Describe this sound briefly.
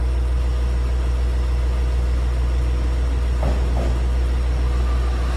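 Train engines running at a station, a steady low drone. The engine note shifts abruptly at several cuts.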